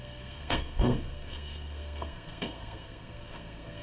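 Two sharp knocks about a third of a second apart as a block of cold process soap is handled on a plastic slab cutter, followed by a few lighter clicks.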